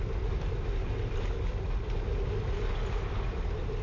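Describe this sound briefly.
Wind buffeting the microphone of a camera on a moving bicycle, over the rumble of tyres on rough tarmac, with frequent small knocks and rattles from bumps in the road.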